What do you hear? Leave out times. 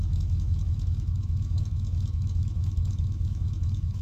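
1978 Chevrolet Suburban engine cold-started after sitting all winter.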